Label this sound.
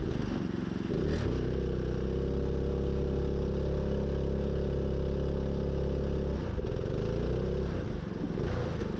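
riding mower engine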